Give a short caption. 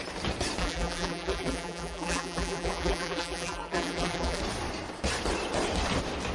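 A rapid, unbroken flurry of gloved punches hitting a TKO heavy bag at full intensity, the impacts running together into a dense rattling clatter.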